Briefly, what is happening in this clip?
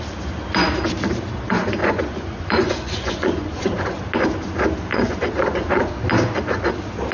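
Stone pestle pounding and grinding mint leaves and a green chilli in a stone mortar.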